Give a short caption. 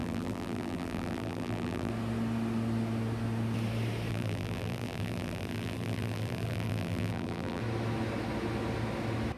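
R143 subway car standing in the station, its onboard equipment giving a steady low hum.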